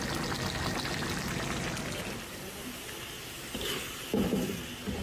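Rendang cooking in a wok: a steady sizzle and bubble of meat and spice paste in hot oil and coconut sauce, with a fine crackle. A short pitched sound breaks in about four seconds in.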